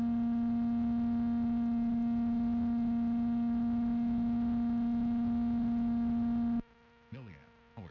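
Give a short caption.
Steady droning buzz from a model airplane's electric motor and propeller in cruise flight, held at one pitch with a ladder of overtones.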